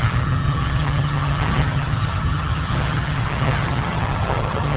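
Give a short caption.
Wind buffeting the microphone with a steady low rumble, over small waves washing onto a sandy beach; a faint steady drone runs underneath.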